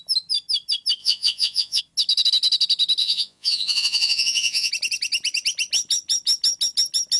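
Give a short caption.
White-rumped shama singing.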